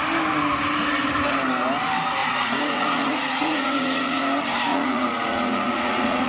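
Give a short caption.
Two drift cars sliding in tandem: engines held at high revs, their pitch dipping and rising with the throttle several times, over steady tyre squeal.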